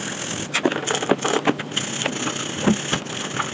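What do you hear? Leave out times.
A small brush scrubbing the plastic parts of a disassembled cordless drill, a scratchy hiss that comes and goes, with many light clicks and knocks as the parts are handled and set down on a plastic tray.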